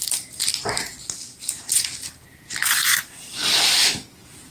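Plastic wrapping crinkling and tearing as it is pulled off a bread roll by hand: a run of small crackles, then two longer rustling tears about two and a half and three and a half seconds in. A voice hums "mm-hmm" near the end.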